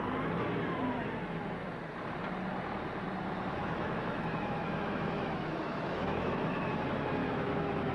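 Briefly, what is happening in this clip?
Tractor and loader engines running steadily, with the engine pitch rising and falling as the machines work.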